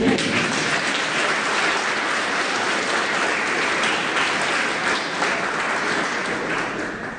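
Audience applauding: many hands clapping in a dense, steady patter that starts at once and fades away near the end.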